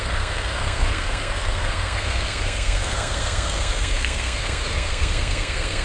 hässliche verkommene platten-beton-stahl brunnenanlage als vermeintliche architektonische zierde des überdimensionierten platzes, plätschern im wind
soundmap nrw:
projekt :resonanzen - social ambiences/ listen to the people - in & outdoor nearfield recordings